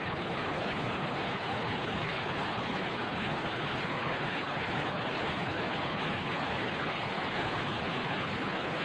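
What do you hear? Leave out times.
Loud, steady rush of fast-flowing river water at a dam.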